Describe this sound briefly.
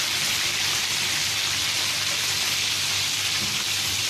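Chicken wings frying in hot oil in a pan.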